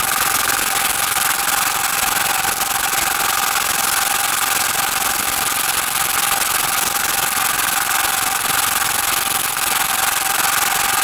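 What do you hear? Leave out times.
Whirlpool WTW4900BW impeller washing machine in its wash cycle, heard from inside the tub: a steady rubbing, churning noise as the impeller turns the wet load.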